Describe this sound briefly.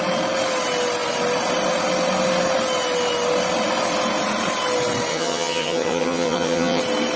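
Spray-extraction upholstery cleaner's suction motor running steadily as its hand nozzle is drawn across a wet fabric chair seat, sucking up water and dirt.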